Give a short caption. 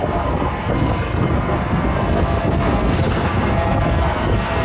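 Two Norfolk Southern diesel locomotives approaching and passing at the head of a double-stack intermodal freight train: engines running and wheels rumbling on the rails, growing louder as they draw level.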